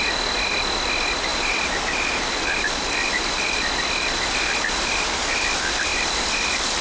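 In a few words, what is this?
cricket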